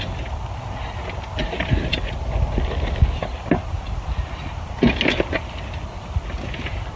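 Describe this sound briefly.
A metal spade digging into and turning a soil, compost and manure mix in a plastic wheelbarrow.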